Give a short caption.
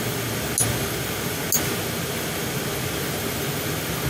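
Computer mouse button clicking, five short sharp clicks.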